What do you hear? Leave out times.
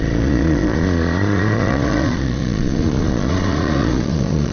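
Dirt bike engine, chiefly the ridden Kawasaki KLX300R's single-cylinder four-stroke, running loud and continuously on a rough trail, its pitch rising and falling several times as the throttle is opened and closed.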